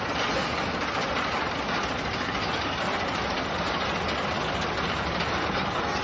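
Steel roller coaster train running along its track, a steady rumble of wheels on the rails.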